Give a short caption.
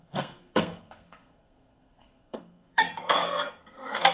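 Microwave oven door clicking open.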